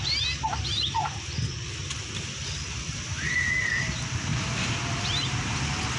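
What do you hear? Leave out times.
Caged canaries chirping.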